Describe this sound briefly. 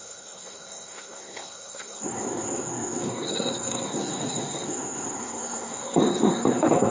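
A steady, high-pitched chorus of insects singing.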